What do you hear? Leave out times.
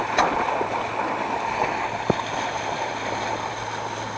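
Motorboat under way.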